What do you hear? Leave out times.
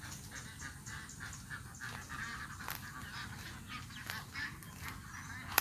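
Domestic fowl calling in a yard, with a few scattered sharp clicks.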